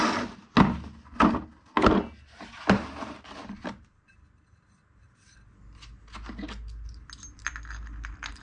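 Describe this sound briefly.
Hand-work noises at a workbench: a long run of separate knocks, clicks and clinks from tools and pieces being picked up and set down.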